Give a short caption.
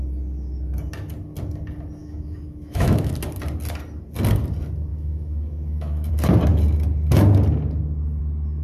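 A long pole-mounted scraper scrapes and knocks against a wooden roof beam as swiftlet nests are pried loose into a wire net catcher. It comes in several short scrapes and knocks.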